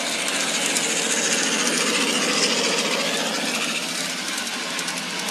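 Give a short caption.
Miniature train running past on its track, its wheels rolling and clattering on the rails.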